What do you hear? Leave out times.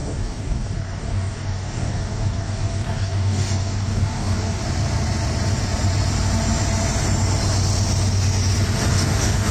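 CN freight train's diesel locomotives approaching and passing close by, their engines' low drone growing steadily louder.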